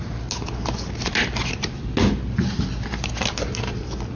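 Trading cards being handled and a card slid into a clear plastic sleeve: scattered soft clicks and crinkles of card stock and plastic, with the sharpest snaps about one and a half and two seconds in.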